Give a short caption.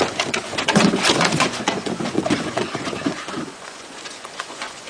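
Airedale terrier puppies scampering on wooden deck boards.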